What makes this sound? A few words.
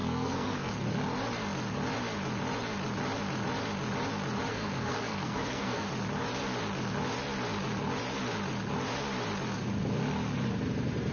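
scooter engine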